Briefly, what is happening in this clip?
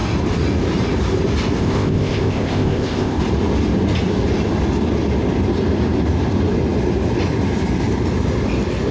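VL80k electric locomotive hauling a freight train of open coal wagons.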